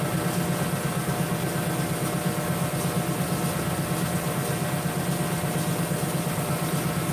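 Hydraulic press's electric motor-driven pump running steadily: a low hum with a fast, even pulse.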